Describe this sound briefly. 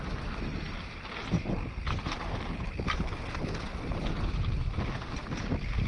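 Wind rushing over the microphone as a mountain bike descends a trail, with scattered short knocks and rattles from the bike.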